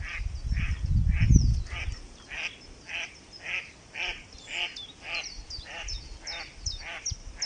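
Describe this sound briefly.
Mallard-hen-style quacking.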